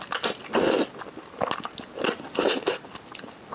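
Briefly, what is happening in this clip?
Close-up eating sounds: wet chewing and mouth clicks of a person eating sticky, sauce-coated fire-chicken (Buldak) instant noodles, broken by about five loud slurps as mouthfuls of noodles are sucked in.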